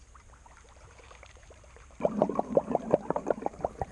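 A topwater lure being retrieved across a still pool, plopping and chugging on the surface in a rapid, even rhythm of about eight strokes a second that starts about two seconds in.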